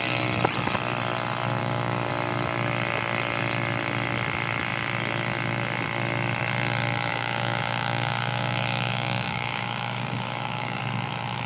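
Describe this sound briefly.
Engine of a small wooden motorboat running steadily under way, with water rushing past the hull.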